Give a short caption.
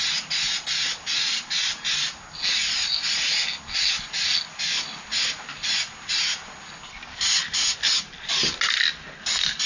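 Aerosol spray paint can hissing as red paint is sprayed onto an engine block.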